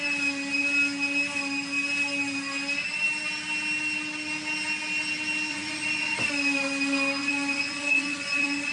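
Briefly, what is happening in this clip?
Bauer 20-volt cordless random orbital sander with a 100-grit pad running on plywood: a steady, loud motor hum.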